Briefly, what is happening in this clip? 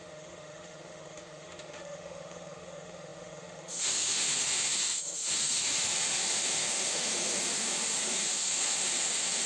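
Engine-driven Shark air compressor running steadily.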